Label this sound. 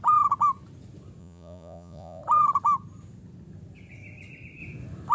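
zebra dove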